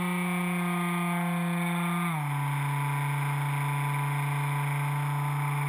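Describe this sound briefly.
Electric motor and propeller of a foam RC plane, heard from a camera on the airframe: a loud, steady buzzing whine whose pitch steps down with throttle changes.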